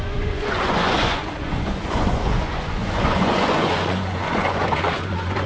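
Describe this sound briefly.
Skis hissing and scraping over packed snow on a downhill run, with wind buffeting the camera microphone and rising and falling in surges.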